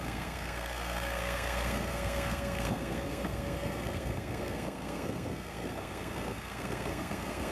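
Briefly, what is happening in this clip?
David Brown 990 Selectamatic tractor's four-cylinder diesel engine running steadily as it pulls a Ransomes three-furrow plough.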